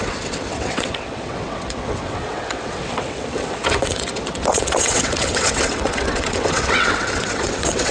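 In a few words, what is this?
handling noise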